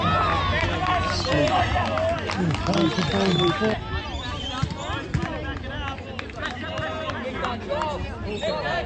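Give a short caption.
Players' and onlookers' shouts and calls across an outdoor soccer pitch, distant and unintelligible.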